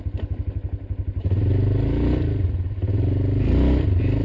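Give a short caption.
Yamaha Kodiak ATV's single-cylinder four-stroke engine labouring at low speed over rough ground, the throttle surging and easing in repeated bursts.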